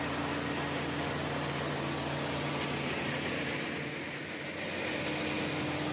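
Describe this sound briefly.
Shantui SD16 crawler bulldozer's diesel engine running steadily while the dozer works soil.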